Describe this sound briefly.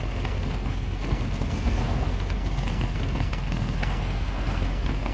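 Pickup truck towing a parade float trailer rolling past.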